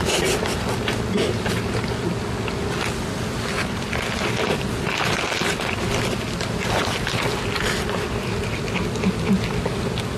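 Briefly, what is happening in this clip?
Cats crunching freeze-dried chicken treats: irregular crisp crunches and clicks in short clusters with pauses between.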